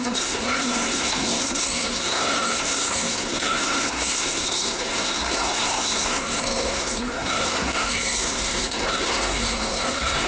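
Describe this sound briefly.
A metal spoon stirring wine and sugar in an aluminium pot, scraping and clinking against the pot as the sugar dissolves in the heating wine. The stirring is steady, with scattered small clinks.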